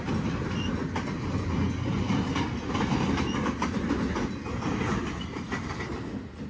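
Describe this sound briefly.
Freight train of empty flatcars rolling past, its steel wheels clicking and clattering over the rails.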